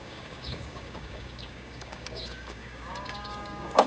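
Village ambience: small birds chirping on and off, and a chicken giving one drawn-out call of about a second near the end. A sharp click comes right at the close.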